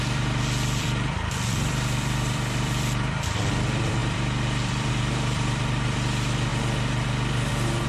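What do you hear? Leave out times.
Engine-driven pressure washer running steadily under load while its lance jets water onto block paving, a loud, even engine hum over the hiss of the spray.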